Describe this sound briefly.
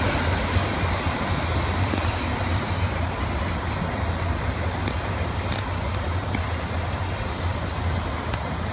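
Norfolk Southern freight train rolling past, a steady rumble of wheels and cars.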